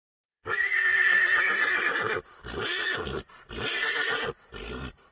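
A horse whinnying. One long high call starts about half a second in, followed by a run of shorter pulses.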